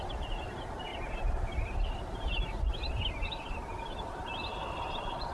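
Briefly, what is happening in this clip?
Several small birds calling and singing, with many short high notes scattered throughout.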